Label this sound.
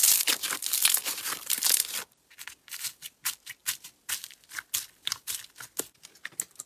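slime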